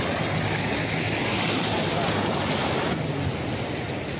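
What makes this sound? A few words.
flowing water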